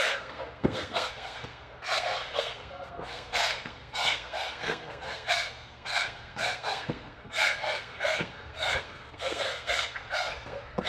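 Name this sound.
breathing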